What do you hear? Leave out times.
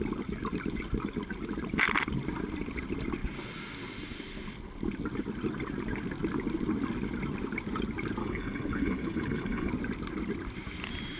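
Scuba regulator breathing heard underwater.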